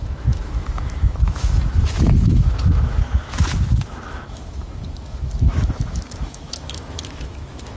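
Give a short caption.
Scraping, rustling and knocking of climbing on the bark of a large tree limb.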